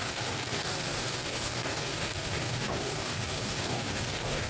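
Large battered tempura pieces deep-frying in a pan of hot oil, a steady sizzling crackle. There is a single sharp click a little under three seconds in.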